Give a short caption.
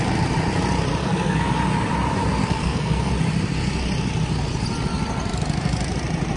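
Several go-karts' small gasoline engines running steadily as the karts drive around the track.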